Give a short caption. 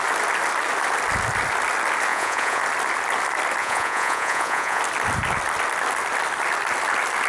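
A congregation applauding: a steady, sustained round of clapping from many hands.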